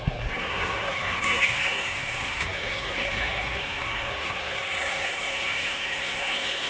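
Stick (shielded metal arc) welding arc crackling and sizzling steadily as a bead is run along a sheet-steel tank seam, with a faint steady hum underneath.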